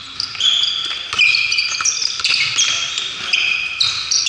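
Basketball shoes squeaking on a hardwood gym floor, many short high squeaks overlapping, with the thuds of a basketball bouncing.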